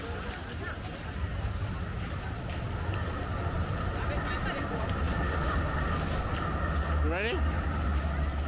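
Electric city tram passing at street level: a low rumble with a steady thin whine that swells through the middle, mixed with crowd voices. A short rising squeal cuts across about seven seconds in.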